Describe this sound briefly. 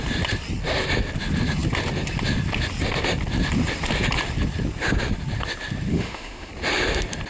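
Downhill mountain bike ridden fast on a dirt trail, heard from a camera on the bike or rider: a loud rush of wind on the microphone with tyre and frame noise.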